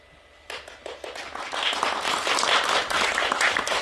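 Audience applauding: many hands clapping, starting a moment in and building up.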